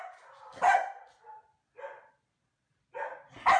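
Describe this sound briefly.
A dog barking, about six barks.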